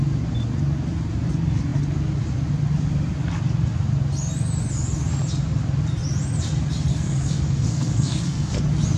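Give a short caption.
A steady low engine hum runs throughout, like passing traffic.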